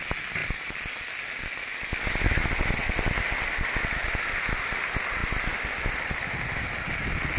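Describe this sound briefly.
Beef steak sizzling on a hot cast-iron sizzling plate, a steady crackling hiss with a few sharp clicks of tongs on the plate.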